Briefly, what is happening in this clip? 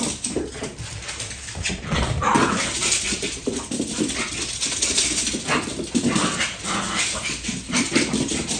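Two small dogs scuffling over a dog bed, one bullying the other.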